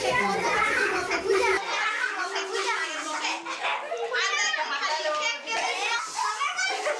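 A group of excited children's voices, many at once, with high-pitched shouts and squeals.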